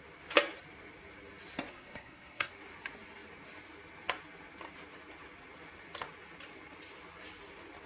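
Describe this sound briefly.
A few separate sharp knocks and clicks as a metal springform cake ring is handled on a stone counter and pressed onto sponge cake.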